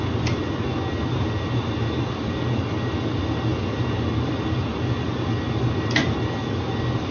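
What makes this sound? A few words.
furnace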